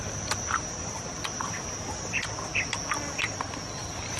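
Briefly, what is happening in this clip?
A steady high-pitched insect drone, with irregular sharp clicks and short crackles scattered over it.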